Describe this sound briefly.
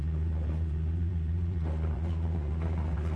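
A van's engine idling steadily, a low even hum.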